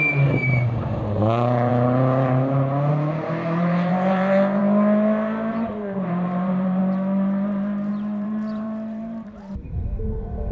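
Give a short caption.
Rally car engine pulled hard out of a corner.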